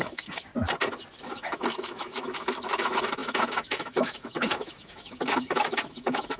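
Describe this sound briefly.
Irregular metallic clinks and knocks of a scooter exhaust muffler and its pipe being handled and fitted by hand onto a small engine.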